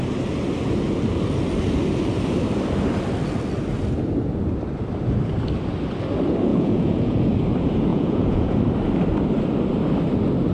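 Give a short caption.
Ocean surf breaking and washing up the beach, with wind buffeting the microphone.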